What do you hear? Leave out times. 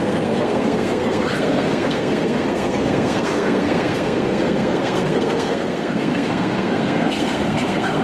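Diesel freight locomotive approaching and growing louder, its engine drone under a grade-crossing bell ringing steadily.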